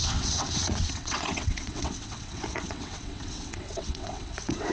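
Handling noise: scattered rustles and small clicks and knocks as the recording camera is moved and set down on a fabric bed cover, fading toward the end.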